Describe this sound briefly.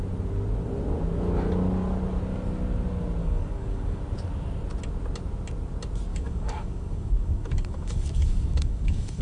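BMW 535i F10's turbocharged 3.0-litre straight-six heard from inside the cabin under acceleration.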